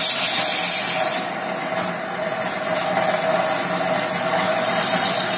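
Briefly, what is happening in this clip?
Wood lathe motor running with a steady hum while a hand-held turning chisel cuts the spinning wooden blank.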